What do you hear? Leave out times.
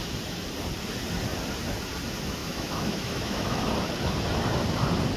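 Wind buffeting the microphone in a steady low rumble, over the rush of sea waves washing onto the shore.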